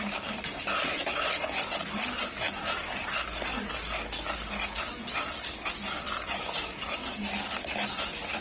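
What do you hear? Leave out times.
A spoon stirring fudge mixture with melting butter in a saucepan, with many short scrapes and clicks against the pot.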